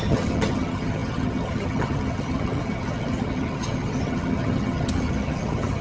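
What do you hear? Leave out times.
Cookware and utensils clinking.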